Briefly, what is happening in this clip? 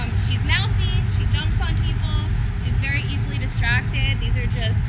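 Birds chirping and singing in short, rapidly repeated phrases throughout, over a steady low rumble.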